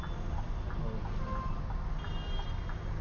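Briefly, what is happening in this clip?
Steady low rumble of an MSRTC Scania multi-axle bus's diesel engine and tyres as it moves slowly through city traffic, heard from the driver's cab.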